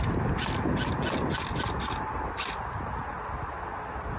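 Avalon Vegas Force M4 airsoft electric gun firing a quick, uneven string of about ten shots, each a sharp mechanical click from the gearbox, which stop under three seconds in, with one more click near the end. Wind rumbles low on the microphone throughout.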